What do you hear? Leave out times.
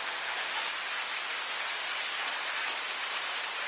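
Steady rainfall: an even hiss of many drops, with an occasional sharper single drop tick.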